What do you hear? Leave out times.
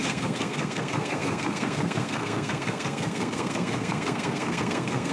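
Small fishing boat's engine running steadily while the pot hauler winds a lobster pot's line up from the sea.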